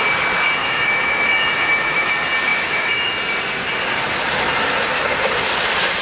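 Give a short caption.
O-scale three-rail model train cars and a steam locomotive rolling past on the track, a steady running noise of wheels on rails.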